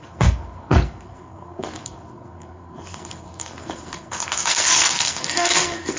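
Two sharp knocks about half a second apart as a plastic L.O.L. Surprise toy ball is cracked open like an egg, followed near the end by a rustling of packaging as the contents are pulled out.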